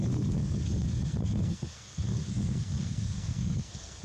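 Wind buffeting the microphone: a loud low rumble in two long gusts, dropping away briefly about two seconds in.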